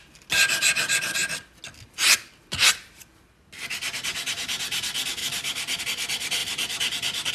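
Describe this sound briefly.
Hand sanding a metal nail setter held in a bench vise with an abrasive sanding pad, making a dry scratching rub.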